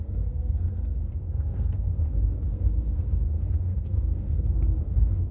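Small car's engine and tyres rumbling, heard from inside the cabin as it reverses along a rough road, with a faint wavering whine and a few light clicks.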